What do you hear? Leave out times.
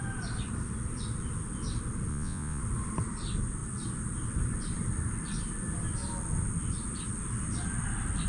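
Outdoor ambience: a rooster crowing, birds giving repeated short chirps and a steady high insect buzz, over a low rumble.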